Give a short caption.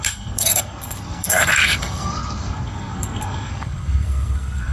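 Metal spoon clinking and scraping against a stainless-steel bowl as shredded meat is scooped out.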